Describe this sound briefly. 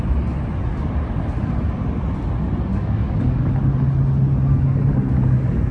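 Steady city traffic noise, a continuous rumble and hiss of passing road vehicles.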